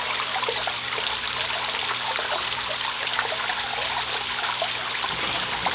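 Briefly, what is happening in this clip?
Water splashing and churning as a pond crowded with fish thrashes at the surface for feed. Birds chirp now and then.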